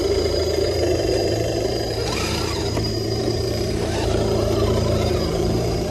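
Electric motors and geared drivetrains of scale RC rock crawlers whirring steadily as the trucks crawl slowly over tree roots.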